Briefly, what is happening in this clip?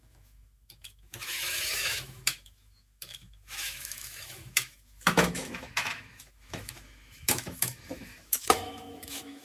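Handling sounds as a rotary cutter and cut fabric pieces are moved about on a wooden tabletop: a run of sharp clicks and knocks.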